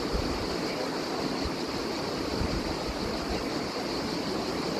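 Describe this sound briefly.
Steady wash of sea surf on a rocky shore.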